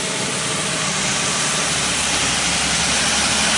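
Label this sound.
race car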